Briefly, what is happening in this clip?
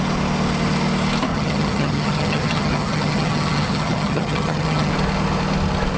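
Diesel engine of heavy equipment idling steadily, with a few faint clinks of metal.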